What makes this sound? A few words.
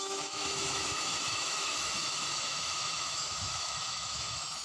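train horn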